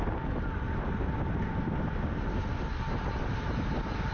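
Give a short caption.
Wind rushing over a bicycle-mounted camera's microphone at racing speed, mixed with tyre and road noise. A steady thin tone runs beneath it throughout.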